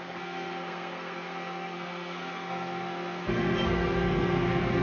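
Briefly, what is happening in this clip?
Mori Seiki NH4000 DCG horizontal machining center running, a steady mechanical hum and whine.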